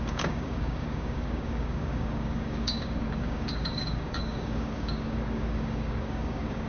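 Light metallic clinks of steel parts knocking together on a forklift mast, about six of them with a short ring, bunched between about three and five seconds in, over a steady low hum.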